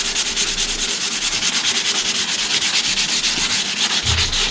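Hand-sanding a hickory axe handle with sandpaper: quick, even back-and-forth rubbing strokes that stop about four seconds in, followed by a couple of separate strokes.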